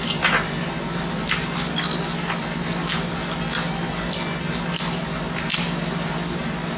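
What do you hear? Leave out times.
Close-miked chewing and biting of pizza.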